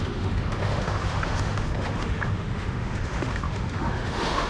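Steady rushing noise of moving river water along a rocky bank, with a few faint clicks.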